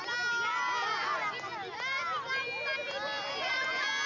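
A group of children shouting and calling out all at once, many high voices overlapping, with some long drawn-out calls near the end.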